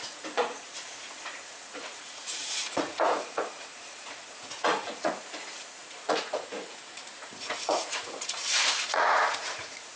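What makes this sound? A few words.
chicken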